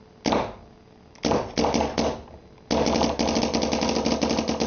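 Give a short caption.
Proto Matrix PM6 paintball marker firing reballs on semi-automatic.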